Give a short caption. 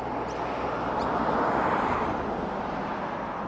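Jet engine roar of a C-17 Globemaster III's four turbofans as it flies low past, swelling and fading.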